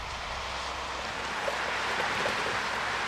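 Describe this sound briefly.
Semi trucks passing at highway speed, their tyre and engine noise swelling in two pass-bys.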